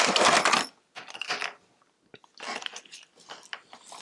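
Small plastic sequin jars with screw caps being handled and pulled out of a clear plastic bag: crinkling plastic and the jars clicking and knocking together. A longer rustle in the first second, then several short bursts of clatter.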